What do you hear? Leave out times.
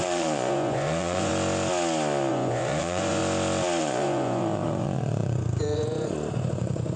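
Yamaha Jupiter Z's four-stroke single-cylinder engine is revved again and again through a rebuilt racing silencer with a short baffle and a 38 mm outlet.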